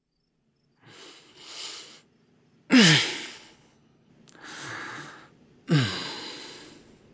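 A man breathing heavily: a noisy in-breath, then a loud voiced sigh that falls in pitch and fades. This happens twice, about three seconds apart, and another in-breath begins near the end.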